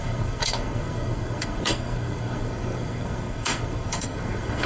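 A handful of sharp, irregularly spaced metal clicks from a ratchet and socket as it snugs up the small mounting screws of a washing machine timer.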